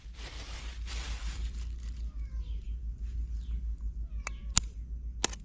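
Plastic bag rustling as it is cut open with a knife, then two sharp taps, about a second apart, near the end. Faint short gliding calls come and go underneath, over a steady low rumble.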